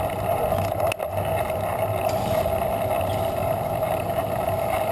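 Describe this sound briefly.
Steady wind and road noise from riding a bicycle along an asphalt street, rushing over the microphone of a camera mounted on the bike.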